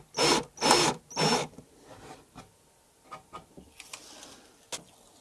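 Cordless drill-driver run in five short bursts, each with a high motor whine, driving small screws into the plywood edge of a box. Light handling knocks and clicks follow.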